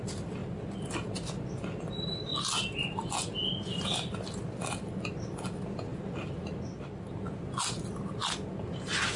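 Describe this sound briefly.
Crisp potato chips crunching as they are bitten and chewed close to the microphone, in sharp separate cracks, with the dry rustle of the chip pile as a hand digs in for more.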